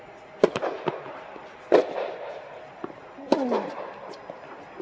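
Tennis racket strikes on the ball during a rally: a serve hit about half a second in, then the returns, about one every one and a half seconds, four sharp pops in all, with fainter ball bounces between them. The hits echo under the dome of the indoor court.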